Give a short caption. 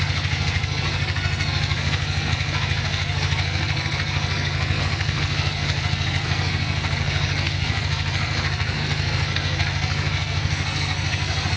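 Log band sawmill running steadily as its blade rips through a long teak slab: a steady low drone from the drive with a hiss of cutting above it.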